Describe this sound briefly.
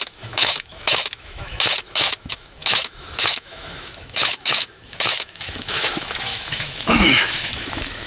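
Airsoft electric gun of the HK MP5 type fired in single shots.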